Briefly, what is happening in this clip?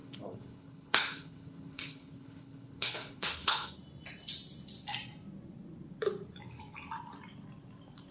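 A plastic soda bottle handled, with several short, sharp clicks and knocks.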